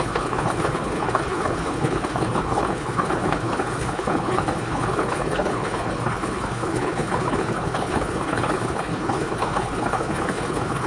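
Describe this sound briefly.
Bingo ball blower running.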